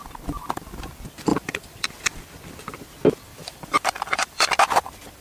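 Irregular clicks and knocks of a small power inverter's plastic end panel, screws and aluminium case being handled and fitted together during reassembly, with two sharper knocks, one just past the middle and one later.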